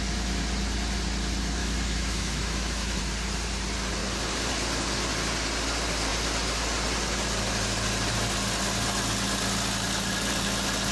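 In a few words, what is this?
car engine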